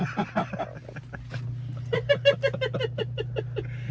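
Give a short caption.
People talking.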